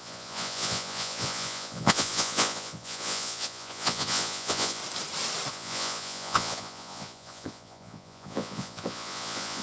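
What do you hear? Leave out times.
Dry fallen leaves crunching and rustling underfoot and against a golf cart as its front end is hauled around by hand.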